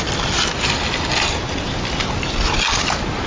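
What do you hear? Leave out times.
Shallow creek water splashing and sloshing in short, irregular bursts.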